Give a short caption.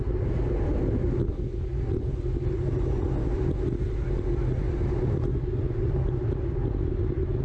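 Wind rushing over the microphone of a camera on a road bike ridden at racing speed, with road and tyre noise.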